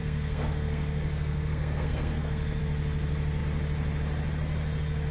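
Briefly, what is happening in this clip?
Boom-mounted shotcrete sprayer running while spraying concrete onto mesh: a steady machine drone with a constant hum and an even hiss.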